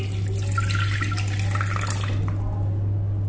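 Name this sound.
pouring water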